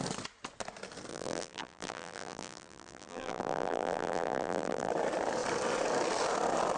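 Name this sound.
skateboard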